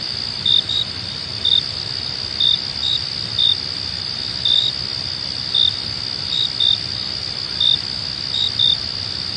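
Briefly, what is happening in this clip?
Night chorus of crickets.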